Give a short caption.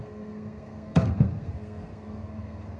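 Peterbilt garbage truck with a Leach rear-loader packer body.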